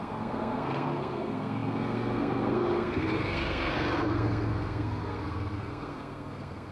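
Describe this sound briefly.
Craftsman power drill: a brief trigger tap.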